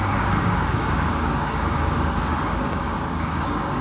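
Steady low rumble of freeway traffic mixed with an Amtrak Pacific Surfliner passenger train approaching in the distance.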